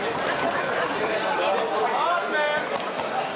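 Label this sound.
bell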